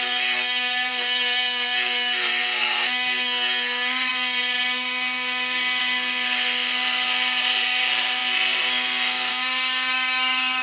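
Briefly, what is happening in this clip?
Lionel 1065 diesel locomotive's electric motor running under power, held in the hand off the track: a steady whine with many overtones that wavers slightly in pitch.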